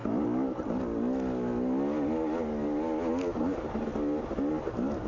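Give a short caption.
KTM 250 XC two-stroke dirt bike engine under way, its note rising and falling again and again as the throttle is worked.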